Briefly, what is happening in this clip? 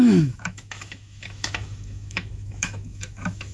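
An Allen key turning a bolt into the chair frame gives a string of small irregular metal clicks and ticks.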